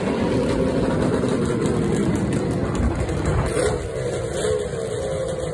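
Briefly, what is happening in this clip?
Two-stroke motorcycle engines running and revving, the pitch rising and falling.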